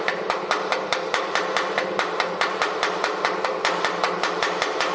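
Hand chipping hammer tapping rapidly and evenly on a fresh weld bead on a cast-iron part, about seven light strikes a second, knocking off slag and peening the bead to ease the weld's stress. A steady hum runs underneath.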